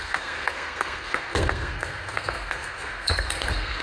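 Table tennis rally: the plastic ball clicking sharply off rackets and table at a quick, even pace, about three hits a second. A brief high squeak and low thuds come about three seconds in, as the hits grow fainter.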